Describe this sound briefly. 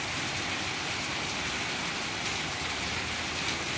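Heavy rain falling steadily on grass, leaves and water-filled plant pots.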